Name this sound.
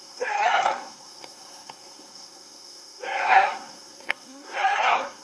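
bear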